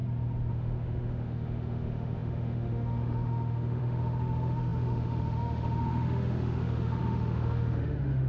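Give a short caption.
Nissan Xterra's engine labouring in low gear as the truck crawls up a steep rock chute.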